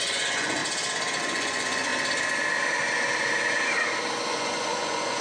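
Milling machine decking the cast-iron deck of a Ford Model A engine block: the spinning face cutter makes a steady, loud mechanical cutting noise. A high tone in it stops about three and a half seconds in as the cutter clears the block, and the machine keeps running.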